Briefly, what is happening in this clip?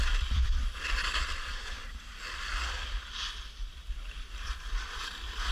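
Skis sliding and carving on packed snow.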